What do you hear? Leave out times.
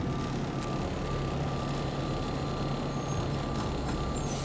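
Articulated diesel transit bus (Neoplan AN459) heard from inside while under way.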